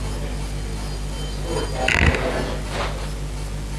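A quiet room with one brief knock or rustle near the microphone about two seconds in, followed by a much fainter one about a second later.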